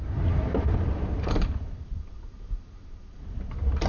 Sound effects > Objects / House appliances
Rolling Drawer 06
drawer, dresser, open